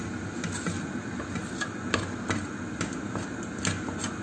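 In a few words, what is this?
spoon on bowl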